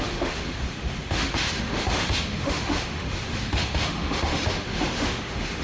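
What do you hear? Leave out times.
Container wagons of a freight train rolling past close by: a low rumble with sharp wheel clicks over the rail joints that come closer and closer together, as the train gathers speed.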